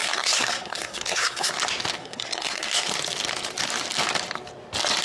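Shiny foil wrapper of a hockey card pack being torn open and crinkled in the hands: a continuous irregular crackling, with a louder crinkle about four and a half seconds in.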